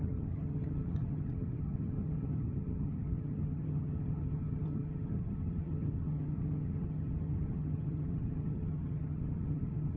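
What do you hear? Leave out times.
Cabin noise of an Airbus A320 on final approach, heard from a window seat over the wing: a steady rumble of engines and airflow with a steady hum running through it, flaps extended for landing.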